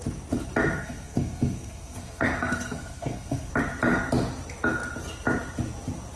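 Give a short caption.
Wooden pestle pounding in a mortar, grinding chili-paste ingredients for a tomato chili dip.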